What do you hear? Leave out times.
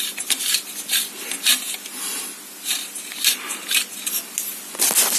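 Dial-cord tuning drive of a 1952 Philco B-821 valve radio being turned by hand: the cord running over its pulleys and the variable capacitor's drum gives faint scattered clicks and light rubbing.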